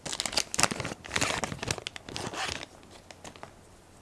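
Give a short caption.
Clear plastic sleeve crinkling as it is handled and pulled off a folding knife, in two crackly spells.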